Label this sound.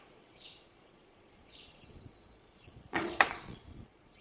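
bow and arrow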